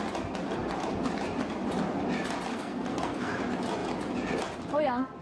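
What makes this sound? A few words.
treadmill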